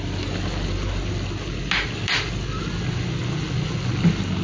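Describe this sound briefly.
Chicken pieces frying and simmering in a metal pan.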